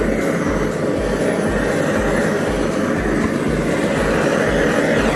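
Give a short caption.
Handheld kitchen gas torch burning steadily, its flame played over the sides of a metal cake tin to warm it so the set cheesecake releases.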